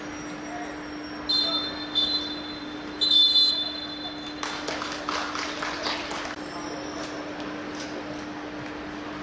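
Referee's whistle blown three times, two short blasts and a longer third: the full-time whistle. A couple of seconds of shouting and clapping follow, over a steady low hum.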